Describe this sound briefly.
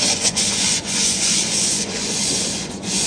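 A cloth rubbed against a turned ash bowl on the lathe, a steady hissing rub that swells and eases, with a faint steady hum underneath.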